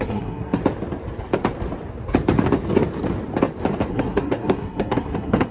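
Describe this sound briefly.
Aerial fireworks display: firework shells bursting overhead in a rapid, unbroken series of loud bangs and crackles.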